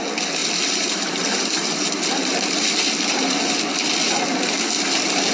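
Loud, steady rushing of storm wind from a tornado, with a brief dip right at the start.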